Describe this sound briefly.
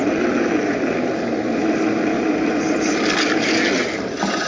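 Electric motors and gear trains of radio-controlled scale crawler trucks whining as they climb over rough dirt, the pitch rising and falling with the throttle, with a few brief clatters.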